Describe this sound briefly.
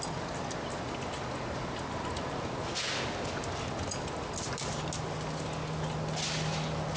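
A pit bull eating french fries off a concrete patio: a dozen or so short, scattered chewing and mouthing sounds.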